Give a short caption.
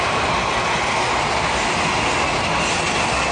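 Odakyu Line commuter electric train approaching and passing close by.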